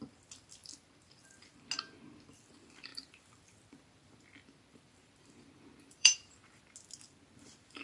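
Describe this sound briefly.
Close-up mouth sounds of someone eating chicken and rice: quiet chewing with soft wet smacks and small clicks.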